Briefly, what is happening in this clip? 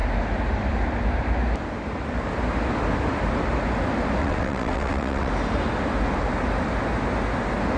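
Steady outdoor city ambience: a constant rumble of distant road traffic, with a few faint, short high chirps now and then.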